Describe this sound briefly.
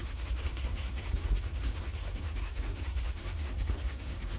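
Fingers vigorously scrubbing shampoo lather into wet hair and scalp: a continuous rubbing and squishing of foam, steady throughout, over a steady low rumble.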